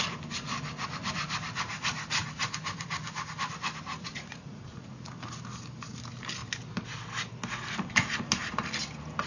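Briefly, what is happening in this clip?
Fast back-and-forth rubbing of a folded pad over cardstock, smoothing freshly glued paper down onto a chipboard album cover.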